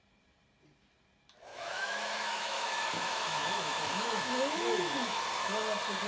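Handheld electric hair dryer switched on about one and a half seconds in, its motor spinning up to a steady whine over the rush of blowing air, then switched off near the end.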